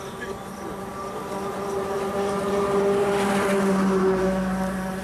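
A motor vehicle's engine running with a steady hum. It grows louder through the middle and then eases off a little.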